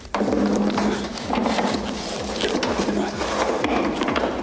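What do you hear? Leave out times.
Continuous rustling and scraping of cardboard and packaging as parts are pulled out of a tightly packed box.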